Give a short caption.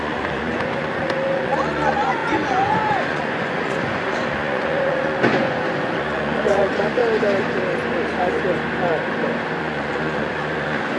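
Distant shouts and calls of players on a soccer field, heard a few times over a steady background noise.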